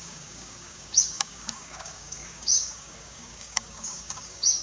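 Three short high-pitched bird chirps, spaced a second and a half to two seconds apart, with two faint sharp clicks in between.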